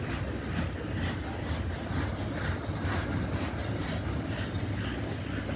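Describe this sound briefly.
Freight cars of a manifest train rolling past, tank cars and covered hoppers. Their steel wheels make a steady rumble and clatter on the rails.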